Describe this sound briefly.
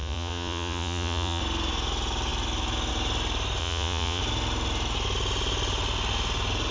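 Adventure motorcycle engine running at low speed on a rough dirt trail.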